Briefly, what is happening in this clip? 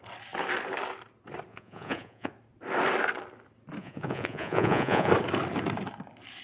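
Dry animal feed being scooped with a plastic bowl and poured from a sack into a plastic tub: several long spells of dense rattling and crackling, with a few light taps before the first pour.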